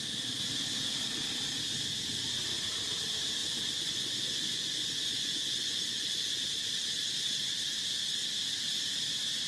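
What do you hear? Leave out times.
Insect chorus: a constant high-pitched drone at a couple of layered pitches, steady in level throughout.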